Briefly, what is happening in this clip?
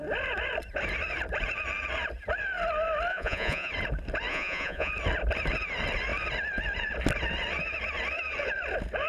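RC rock crawler's electric motor and gear drive whining, the pitch wavering up and down with the throttle as it climbs over rocks and pine needles.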